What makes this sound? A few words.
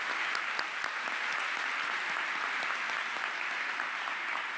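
applause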